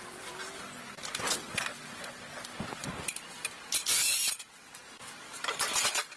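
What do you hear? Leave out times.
Metal tools working on a rusty motorcycle.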